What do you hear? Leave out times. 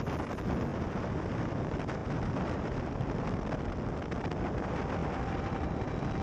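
Wind buffeting the microphone of a sport motorcycle riding at road speed, a steady dense rush with the bike's running noise mixed underneath.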